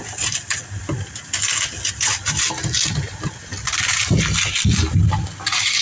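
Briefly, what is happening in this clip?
Kitchen knife cutting an onion held in the hand over a stainless steel pot, with chopped onion pieces dropping into the pot.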